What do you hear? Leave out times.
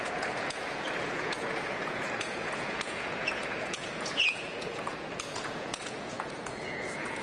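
Celluloid table tennis balls clicking irregularly off tables and paddles from rallies in a large hall, over a steady murmur of voices.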